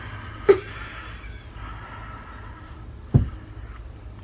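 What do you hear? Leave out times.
A man drinking from and handling a plastic water bottle over a steady low room hum: scattered small gulps, rustles and clicks.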